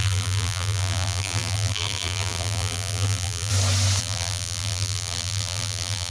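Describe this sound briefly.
Food frying in a pan on a gas stove.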